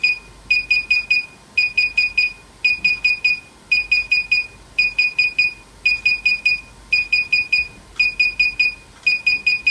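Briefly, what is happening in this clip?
DJI Inspire 1 remote controller beeping during a firmware install.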